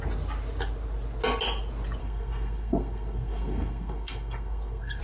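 Tableware clinking during a meal: a metal spoon against ceramic bowls and a glass soju bottle being handled, as four sharp separate clinks over a quiet room.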